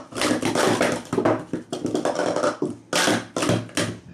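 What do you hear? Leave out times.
Blue Pro Series 2 sport-stacking cups being stacked up and down at speed on a stacking mat: a fast, dense clatter of light plastic taps and clacks, with a few brief pauses.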